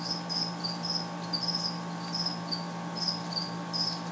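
Crickets chirping: short high chirps about three a second, alternating between two slightly different pitches, over a faint steady hum.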